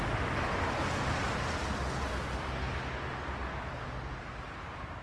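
Road traffic noise, a steady rush of passing cars, fading out steadily.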